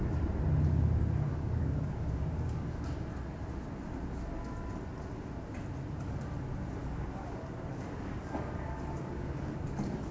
Via Bossi, Pavia, Italy - barking again
Darker outside, the barks of the dog gets louder...